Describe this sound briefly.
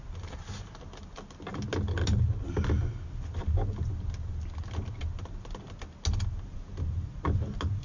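Small screwdriver tips scraping and clicking against a plastic trim cap as it is pried out of a truck door-handle recess. Scattered light clicks and taps.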